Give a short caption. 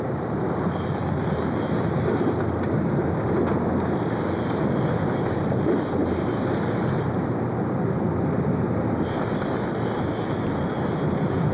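Steady wind rushing over the camcorder microphone aboard a fishing boat at sea, with the boat and water noise underneath.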